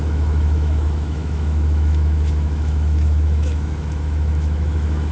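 Diesel express train standing at the platform with its engines idling: a steady, loud low drone.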